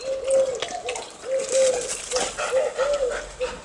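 Birds cooing: a steady run of short, low, rounded notes, two or three a second, some overlapping as if from more than one bird, with faint clicks and scuffs underneath.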